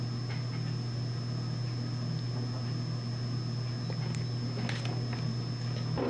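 A steady low hum of room and recording noise, with a few faint light taps and rustles of trading cards being handled about four and a half seconds in and near the end.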